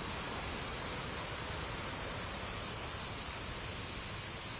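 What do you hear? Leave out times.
Steady rushing roar of a waterfall, even and unbroken.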